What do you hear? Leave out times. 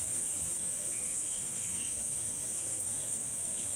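Steady high-pitched insect drone.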